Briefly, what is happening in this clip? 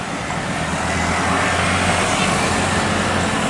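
Jet airliner engines at takeoff power as a Boeing 737 lifts off and climbs away, a steady rushing noise that slowly fades. After a brief dropout, an Airbus A320 on final approach grows louder.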